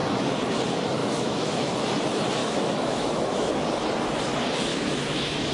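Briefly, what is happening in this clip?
Eurofighter Typhoon's twin EJ200 jet engines running steadily as the jet rolls along the runway, a loud, even jet noise with a faint low hum beneath it.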